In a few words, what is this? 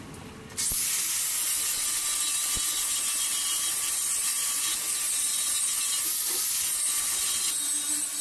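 angle grinder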